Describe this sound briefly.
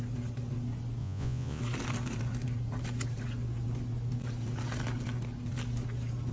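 Top-loading washing machine running with a steady motor hum.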